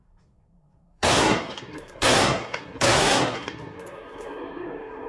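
M16 rifle firing fully automatic in three short bursts of rapid shots, each about half a second long and a little under a second apart, with an echo trailing off after the last.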